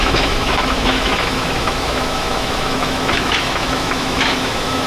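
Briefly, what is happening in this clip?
Metal shop ambience: a steady machinery hum and low rumble with irregular metallic clicks and rattles, as a loaded steel cart is pushed across the shop floor.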